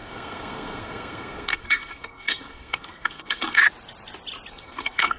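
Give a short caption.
Two aluminium juice cans opened by their pull tabs: a series of sharp clicks and cracks.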